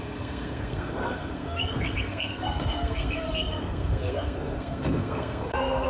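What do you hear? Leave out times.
Village evening ambience: birds chirping and whistling.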